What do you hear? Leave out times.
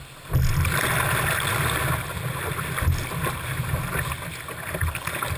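Whitewater rushing and splashing around a kayak, close to the water, with irregular splashes and slaps from the waves and paddle strokes.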